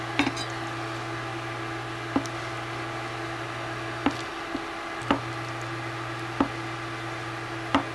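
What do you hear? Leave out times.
Chef's knife chopping on an end-grain wooden cutting board: irregular sharp knocks of the blade on the wood.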